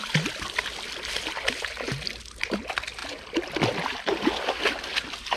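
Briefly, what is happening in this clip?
A hooked turtle splashing and thrashing at the water's surface as it is reeled in to the bank, in irregular splashes.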